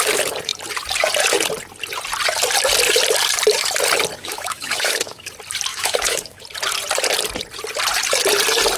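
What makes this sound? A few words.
water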